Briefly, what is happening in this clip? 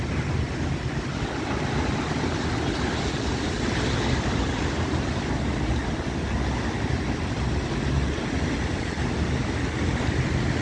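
Sea surf washing and breaking over concrete breakwater blocks, a steady rush of water, with wind rumbling on the microphone.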